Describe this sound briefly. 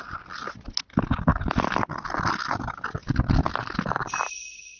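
A brush pen gives a few light ticks on paper.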